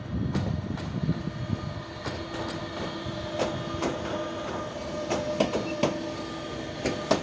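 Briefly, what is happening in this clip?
Bombardier TRAXX electric locomotive passing slowly over pointwork.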